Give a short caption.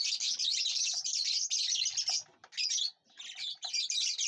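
Lovebirds chattering: rapid, shrill, high-pitched chirps in near-continuous bursts with brief pauses.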